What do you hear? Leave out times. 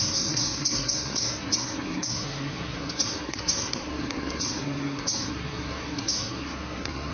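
Fingertips tapping and swiping on a phone's touchscreen keyboard: short, soft clicks in quick clusters, over a steady low hum.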